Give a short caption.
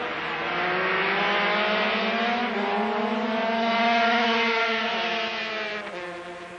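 Two-stroke 125cc GP racing motorcycles (Honda RS125 and Yamaha TZ125) at full throttle, passing in a group: a high, buzzing engine note that rises in pitch as they approach and falls as they go by, in several swells.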